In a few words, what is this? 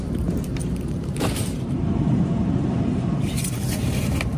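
car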